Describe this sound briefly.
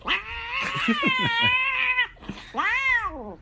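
Domestic cat yowling while eating a lickable tube treat: two long meows, the first wavering in pitch.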